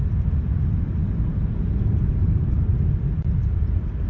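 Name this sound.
ambient noise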